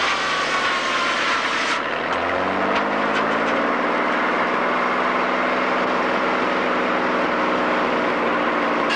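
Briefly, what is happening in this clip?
Sawmill running with logs being sawn: the engine-driven saw's pitch sags and recovers several times as the blade works through the wood.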